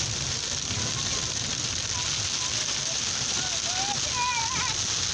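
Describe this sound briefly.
Car cabin noise while driving: a steady low road and engine rumble, with rain on the windshield and roof.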